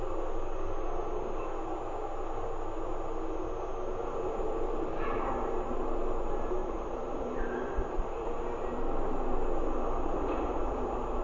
Antalgė, Lithuania, sculpture Travelling Pot Making Machine
Open air sculpture park in Antalge village. There is a large exposition of metal sculptures and instaliations. Now you can visit and listen art. Multichannel recording using geophone, contact mics, elecytomagnetic antenna Ether.
Utenos rajono savivaldybė, Utenos apskritis, Lietuva, 24 July, 16:30